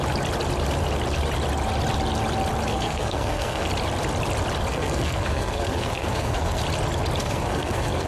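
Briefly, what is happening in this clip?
A small brook running steadily, the water's babble an even rush.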